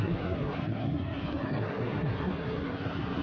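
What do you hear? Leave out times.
Northern Ireland Railways CAF diesel multiple unit passing over a level crossing close by.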